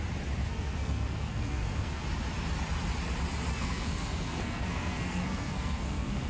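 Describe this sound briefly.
Steady road traffic on a wet multi-lane avenue: cars and buses passing with a continuous hiss of tyres on wet asphalt over a low rumble.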